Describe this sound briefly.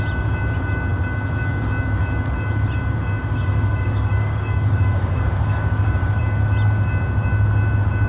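EMD GP40M diesel locomotive approaching from a distance: a low engine rumble that grows steadily louder, with a thin steady high-pitched whine over it.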